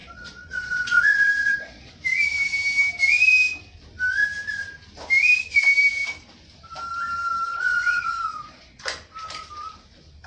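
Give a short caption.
A person whistling a slow, wandering tune in short phrases, the notes stepping up and down. Water splashes and drips in between as a guinea pig is washed by hand.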